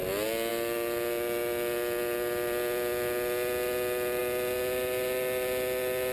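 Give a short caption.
Polaris Ultra 680 triple two-stroke snowmobile engine in a quad, piped, running at a high, steady pitch while cruising.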